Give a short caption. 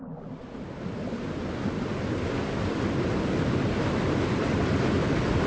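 Sound-designed underwater ambience.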